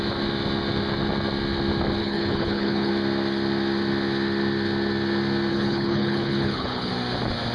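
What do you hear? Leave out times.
Motorboat engine running at speed while towing a tube.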